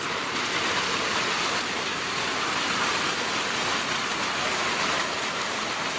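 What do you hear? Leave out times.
Steady, even rush of a mountain waterfall.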